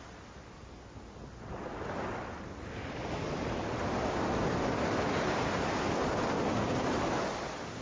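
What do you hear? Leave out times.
Sea waves breaking on a beach and washing back, with no human activity.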